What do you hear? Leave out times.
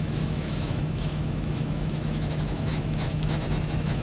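Graphite pencil scratching faintly on paper in quick runs of short hatching strokes as fur is shaded in.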